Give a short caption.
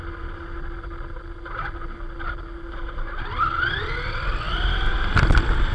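Arrma Vorteks RC car heard from its own onboard camera: tyres rumbling over tarmac with wind on the microphone. The electric motor's whine rises and falls over and over as the throttle is worked.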